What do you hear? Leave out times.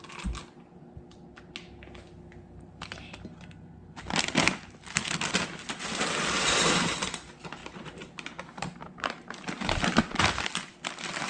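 Ingredients going into a slow cooker's crock: plastic food packaging crinkling and handling clicks.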